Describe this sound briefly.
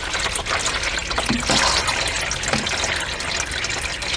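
Used engine oil draining from the car's open oil sump into a plastic drain pan: a steady trickle of several thin streams, with occasional drips.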